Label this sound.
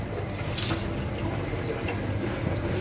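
water tap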